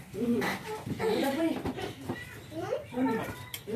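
People's voices talking, with a laugh about two seconds in, and a single light clink near the end, like a dish being set down.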